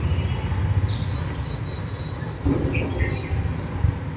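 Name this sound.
batter pouring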